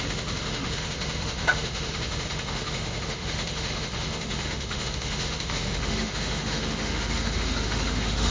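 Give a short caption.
1976 Chevrolet C65 truck's V8 gas engine (366/427 family) running steadily.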